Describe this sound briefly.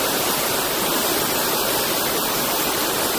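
Steady rushing of a river in heavy flood: an even, unbroken hiss of water.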